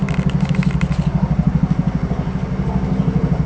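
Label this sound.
engine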